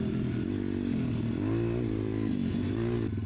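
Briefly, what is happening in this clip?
Small single-cylinder four-stroke SSR pit bike engine being ridden, its pitch rising and falling over and over as the throttle is opened and closed.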